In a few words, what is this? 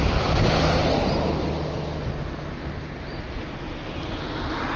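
wind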